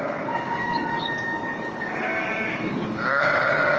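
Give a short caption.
Sheep bleating, about ten separate calls of different pitches from several animals in the flock, some overlapping.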